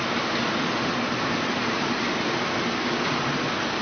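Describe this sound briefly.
Steady, even machine noise of a running PP raffia split-film yarn extrusion line, with its winders spooling polypropylene tape onto bobbins.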